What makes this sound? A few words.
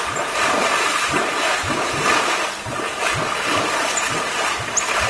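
churning water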